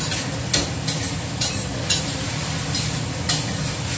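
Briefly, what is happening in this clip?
Stir-frying in a steel wok on a gas stove: a steady sizzle under scattered sharp clinks and scrapes of a metal spatula against the pan.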